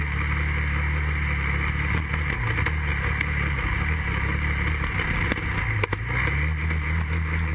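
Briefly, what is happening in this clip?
Kawasaki 450's single-cylinder four-stroke engine running hard across sand, heard from a rear-mounted camera. The pitch steps between gears.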